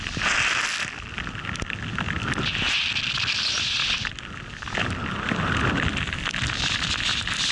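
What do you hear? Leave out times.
Wind rushing over an action camera's microphone while riding a snowboard through deep powder snow.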